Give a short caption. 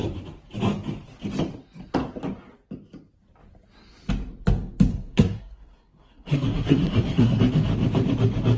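Hand drywall (jab) saw sawing through sheetrock in fast back-and-forth strokes, in several runs with short pauses in between. It is cutting out a single-gang opening for an electrical or low-voltage box.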